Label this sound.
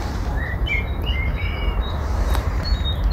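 bird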